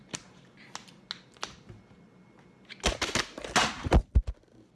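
Light clicks of a plastic water bottle being handled and its cap twisted. About three seconds in comes a burst of loud knocks and clatter as the camera is knocked over, with the loudest knock near the end.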